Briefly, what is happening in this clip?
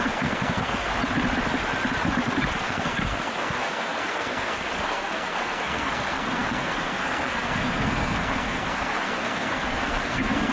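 Whitewater rapids rushing steadily, with water splashing against an inflatable raft, heard up close from the raft's bow.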